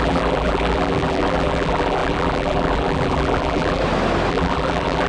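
River rapids rushing and splashing over rocks around a wooden longboat, a steady wash of water noise.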